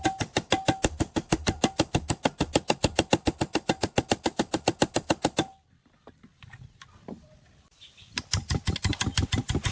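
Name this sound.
metal tools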